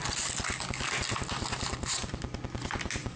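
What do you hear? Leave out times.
Close handling noise of small cosmetic packaging: irregular rustling, scraping and crackling.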